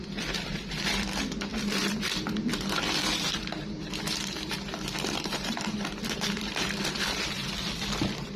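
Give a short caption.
Plastic packaging crinkling and rustling in the hands, with irregular light clicks and knocks from a lattice plastic desk organizer being handled and unpacked.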